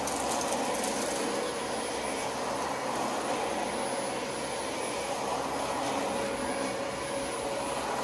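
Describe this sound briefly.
Vacuum cleaner running steadily.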